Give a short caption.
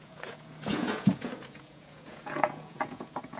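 Wood fire burning in a brick barbecue, crackling with scattered sharp pops.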